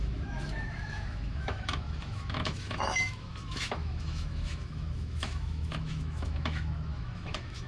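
A rooster crows briefly about two and a half seconds in, with chickens clucking, over scattered sharp clicks and knocks and a steady low hum.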